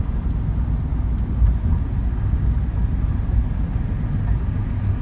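Steady low rumble of road and engine noise from a car cruising at highway speed, heard from inside the cabin.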